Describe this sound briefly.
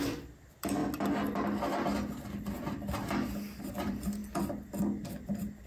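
Small metal parts and a hand tool clicking and scraping as a small-engine carburetor is taken apart.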